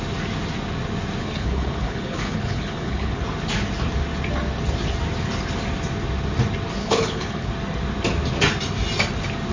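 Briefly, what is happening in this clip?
Steady hiss of a kitchen with food cooking and a faint steady hum.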